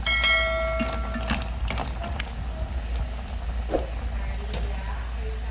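A spoon strikes the side of a stainless steel cooking pot, and the pot rings for about a second. A few light knocks follow as mussels are stirred in a thick sauce.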